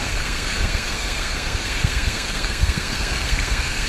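Swimming-pool water lapping and sloshing against a GoPro camera held at the surface: a steady watery hiss with a few soft low thumps.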